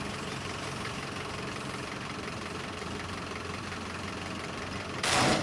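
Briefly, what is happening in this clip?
Engine of heavy farm machinery running steadily with a faint regular ticking.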